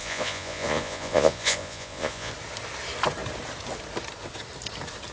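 Irregular light clicks and rustling of a wire being pushed through plastic trim under a car's dashboard and handled as it is fished out.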